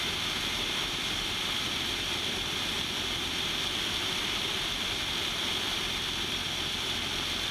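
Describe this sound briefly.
Steady drone of a Citabria's engine and propeller mixed with wind rush over a camera mounted outside on the wing, unchanging in level cruise with the aircraft trimmed hands-off.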